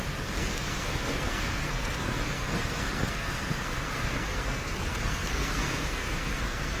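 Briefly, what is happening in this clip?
Steady road noise inside a car's cabin while it drives along a highway.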